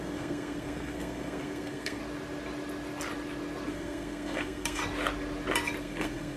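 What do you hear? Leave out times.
Eating at a table: a metal spoon clinking and scraping against ceramic bowls as rice and stir-fried chicken are scooped up, with chewing, in short scattered clicks over a steady low hum.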